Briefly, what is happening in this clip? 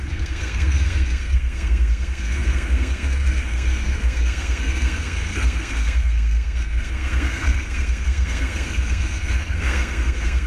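A car driving, with a heavy, steady low rumble and road noise.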